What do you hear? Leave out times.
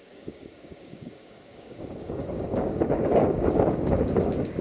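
Wind buffeting the camera microphone in uneven gusts, a low rumble that swells and fades.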